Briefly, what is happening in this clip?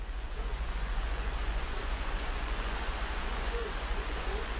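Steady rushing hiss of large outdoor fountains.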